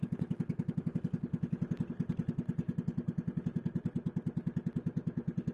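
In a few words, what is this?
boat engine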